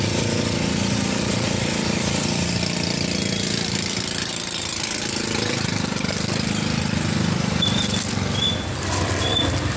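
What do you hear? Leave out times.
Small engine running steadily close by, with plastic bags rustling over it.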